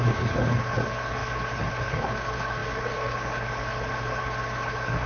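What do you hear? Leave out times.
Steady electrical hum with a thin high whine, the running noise of a computer.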